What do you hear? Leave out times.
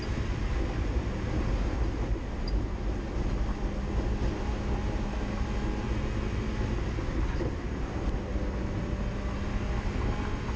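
Race car engine pulling hard at high revs, heard from inside the stripped cabin over loud road and wind noise.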